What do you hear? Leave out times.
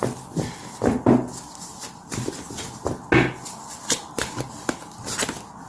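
A tarot deck shuffled by hand: the cards rustle and slap, with a few sharper knocks.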